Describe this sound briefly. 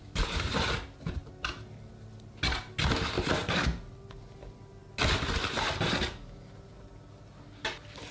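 Metal spoon scooping flour from a container and tipping it onto grated potatoes in a bowl, in about four separate scrapes and spills with sharp clicks where the spoon knocks against the container.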